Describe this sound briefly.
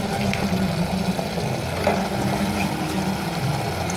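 Raw chicken pieces being dropped into a pressure cooker of masala: a few faint soft knocks and ticks over a steady low hum.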